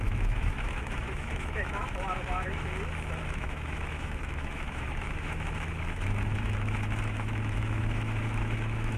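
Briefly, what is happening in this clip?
Car interior noise while driving on a rain-soaked highway: a steady engine and tyre drone with the hiss of water off the wet road.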